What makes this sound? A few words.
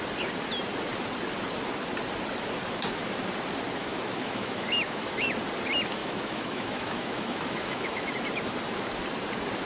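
stream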